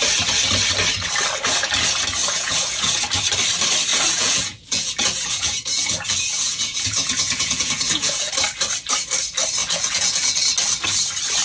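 A wire whisk stirring brown sugar into water in a stainless steel bowl: steady swishing of water, with the tines ticking and scraping against the metal. There is a brief pause about four seconds in. The sugar is being dissolved completely before the dry ingredients go in.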